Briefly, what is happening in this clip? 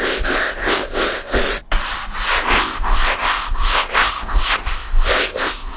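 PLABO horsehair shoe brush swept briskly back and forth over a sneaker's upper to dust it off.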